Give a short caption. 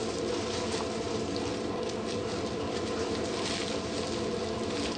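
A steady mechanical hum holding several even tones, with faint, scattered rustles and patter of puppies shifting on soft blankets.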